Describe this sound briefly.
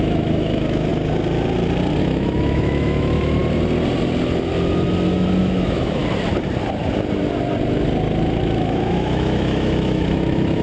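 Go-kart engine running hard as the kart laps.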